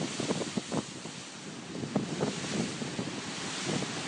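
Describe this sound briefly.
Ocean surf washing in surges, with wind buffeting the microphone.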